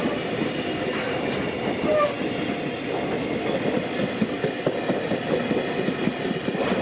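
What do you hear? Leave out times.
A JR Freight container train's flatcars rolling past close by: a steady rumble of steel wheels on rail, with a rhythmic clickety-clack as the wheelsets cross the rail joints.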